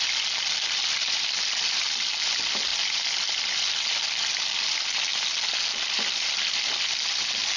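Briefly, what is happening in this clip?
Steady sizzling hiss of polao rice cooking in an aluminium pot on the stove, with faint scattered ticks as a spatula stirs it.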